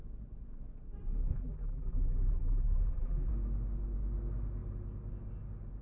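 Lorry's diesel engine and drivetrain rumbling from inside the cab as the truck rolls slowly. There is a low thump about a second in, then a louder low rumble that gradually fades.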